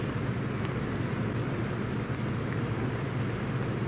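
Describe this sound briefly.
Forest ambience.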